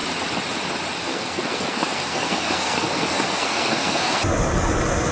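Muddy flash-flood torrent rushing across a road, a steady heavy rush of water. About four and a half seconds in the sound cuts to a deeper, heavier rush.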